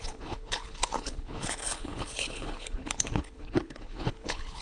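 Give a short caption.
A thin, frost-coated slab of ice being scraped with a metal spoon and bitten and chewed, a close, unbroken run of sharp crunches and scrapes.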